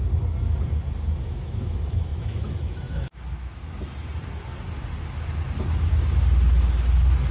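Steady low engine rumble heard from on board a bus. The sound breaks off for an instant about three seconds in, then the rumble carries on under a steady hiss of heavy rain and tyres on a wet road.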